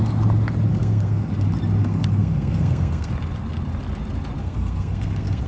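Hyundai Elantra sedan driving slowly past at low revs, its engine a steady low hum.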